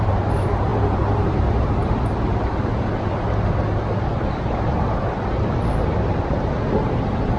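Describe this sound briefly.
Steady rush of falling water from a small waterfall.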